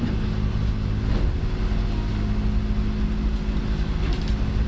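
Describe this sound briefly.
Ex-Tokyu 8000 series electric commuter train heard from on board while running: a steady electrical hum of several low tones over continuous wheel-and-rail noise.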